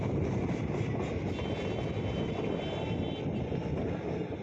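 Passenger coaches of an express train passing close by, their wheels running loudly on the rails, with a faint high whine for a couple of seconds in the middle. The noise starts to fall away near the end as the last coach goes past.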